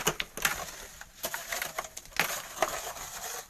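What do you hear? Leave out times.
Hand digging and sifting of volcanic sand: a hoe scraping and crunching into sand and gravel, and grit rattling through a wire-mesh sieve into a wheelbarrow, in short irregular strokes.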